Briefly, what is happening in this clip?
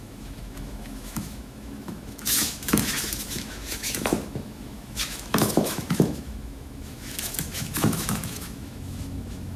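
Yorkshire terrier puppy playing with plush toys: irregular patter and scuffling of its paws and claws on a wooden floor, with rustling of the toys as it grabs and drags them.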